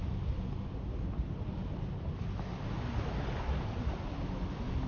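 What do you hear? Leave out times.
Surf washing onto a sand beach, mixed with wind buffeting the action camera's microphone as a steady low rumble.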